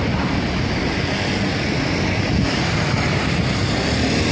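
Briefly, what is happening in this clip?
Street traffic.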